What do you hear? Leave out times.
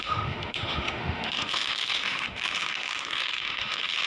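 Plastic bubble-wrap packaging crinkling and rustling as it is handled, a dense run of rapid crackles with a couple of short lulls.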